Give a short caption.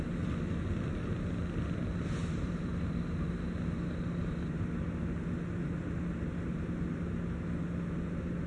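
Diesel train engine running with a steady low drone and hum as a passenger train pulls slowly away along the station tracks.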